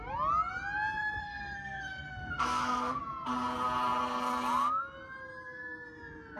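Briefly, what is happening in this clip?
Pierce Impel pumper fire engine running on an emergency response.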